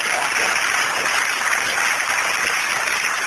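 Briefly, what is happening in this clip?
Theatre audience applauding.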